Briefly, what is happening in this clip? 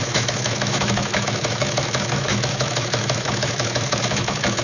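Teletype Model 15 teleprinter printing a run of text: a rapid, even mechanical clatter over a steady motor hum.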